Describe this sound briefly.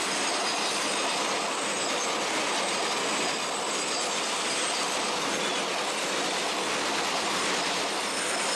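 Container flat wagons of a freight train rolling past at close range: a steady rumble of wheels on rail, with high-pitched wheel squeal coming and going as the wheels take the curve.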